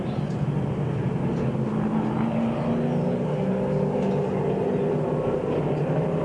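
A field of late model stock cars circling together at pace speed, their V8 engines running in a steady drone with several overlapping engine notes.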